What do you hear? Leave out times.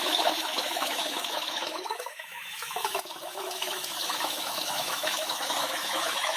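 Tap water pouring in a steady stream into a wash basin already full of water, splashing and bubbling.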